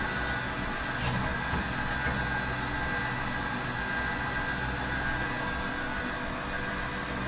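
Electric winch motor running steadily on the down button, lowering a suspended mower deck on its cable. A constant hum with a thin high whine.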